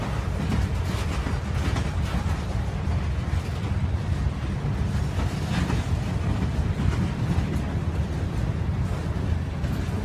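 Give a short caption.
Freight cars (covered hoppers and boxcars) of a slow-moving train rolling past: a steady low rumble of steel wheels on rail, broken by irregular clicks and clanks as wheels cross rail joints.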